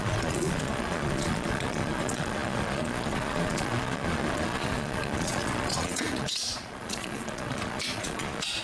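Close-up eating sounds of fufu and sticky ogbono soup eaten by hand: wet squelching as fingers work through the soup and fish, then, after a bite a little past halfway, chewing with many sharp wet mouth clicks and smacks.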